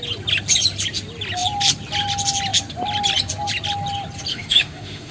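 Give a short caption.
A flock of budgerigars chattering, a dense, continuous run of quick high chirps and warbles.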